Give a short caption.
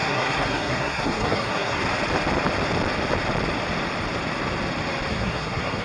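Go-kart engine heard from on board, its pitch rising and falling as the kart speeds up and slows through the corners.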